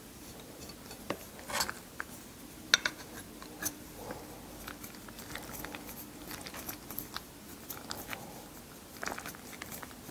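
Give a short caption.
Metal fork and spoon working through creamy carbonara spaghetti on a wooden tray: soft sticky squishes of the noodles and many scattered light clicks of the utensils.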